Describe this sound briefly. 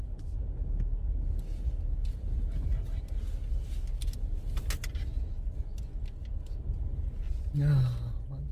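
Car driving on a snow-covered road, heard from inside the cabin: a steady low rumble of tyres and engine, with scattered light clicks and rattles.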